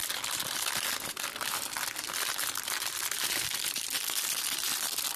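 Thin plastic crumpet bag being crinkled and pulled open by hand: a continuous run of crackling rustles.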